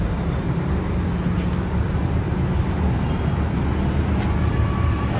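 Wind buffeting the phone's microphone: a steady, loud low rumble with a hiss over it.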